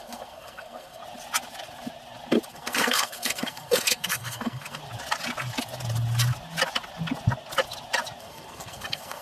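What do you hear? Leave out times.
Hand work in a car's engine bay: irregular clicks, knocks and rustles as the wiring loom and parts are handled against the bare steel body, in several busy spells over a faint steady hum.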